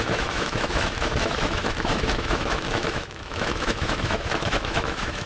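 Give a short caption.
Plastic gallon freezer bag crinkling and rustling as raw chicken drumsticks and a dry seasoning mix are shaken hard inside it by hand.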